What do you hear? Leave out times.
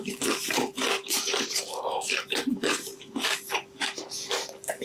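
Close-miked eating of crispy deep-fried pork mesentery (chicharon bulaklak) with rice: crunching bites and chewing.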